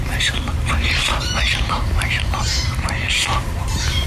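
A person whispering softly: a string of short, breathy, unvoiced sounds coming irregularly.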